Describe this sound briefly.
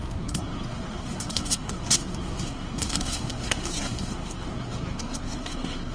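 Steady low hum of a car idling at a standstill, heard inside the cabin, with scattered small clicks and taps.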